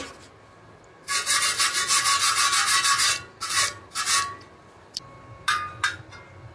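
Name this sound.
scraping tool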